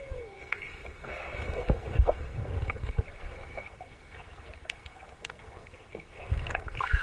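Camera held underwater in a pool: muffled gurgling and sloshing, with heavy low thumps of water moving against the camera about one and a half to two and a half seconds in and again near the end.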